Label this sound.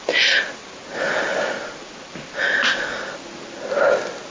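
breathing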